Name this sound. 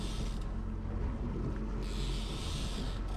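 boat engine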